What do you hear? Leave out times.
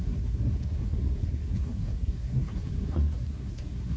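Steady low rumble of a car driving slowly over a rough, broken road and gravel, heard from inside the cabin, with a few faint knocks and rattles.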